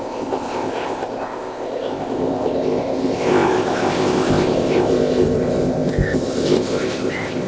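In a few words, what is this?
turboprop aircraft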